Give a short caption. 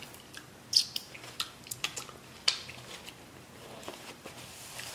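Close-miked eating sounds: chewing and biting with wet mouth clicks, set among scattered sharp clicks.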